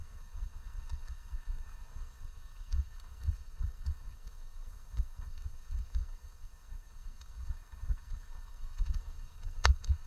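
Mountain bike riding over a dirt trail, heard from an action camera on the moving bike: low wind buffeting and rumble on the microphone, with light clicks and rattles from the bike and a sharper knock near the end.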